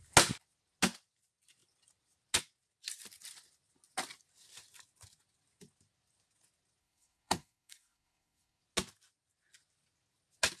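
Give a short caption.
A blade chopping into a fallen log.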